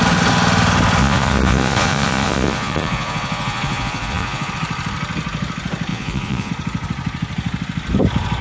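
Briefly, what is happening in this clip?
Small walk-behind tiller engine running as its tines churn soil.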